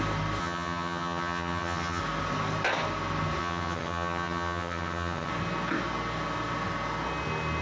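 Steady whirring hum with a faint high whine, broken by two sharp knocks about three seconds apart, the first the louder: things knocked against a desk as a person works at it.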